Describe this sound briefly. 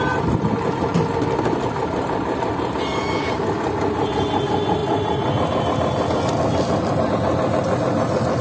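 Motor-driven sugarcane juice crusher running steadily, its engine turning the steel rollers through a belt as cane is pressed.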